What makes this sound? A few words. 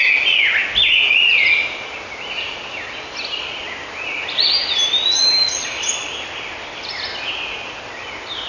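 bird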